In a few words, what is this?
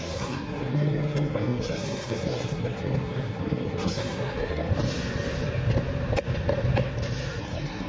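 trim panel clips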